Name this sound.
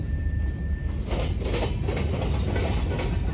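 freight train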